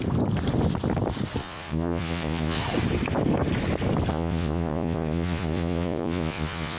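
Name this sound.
wind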